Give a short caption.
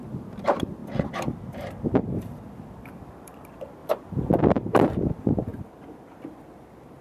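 Handling noises of someone climbing out of a pickup truck: a run of clicks and knocks.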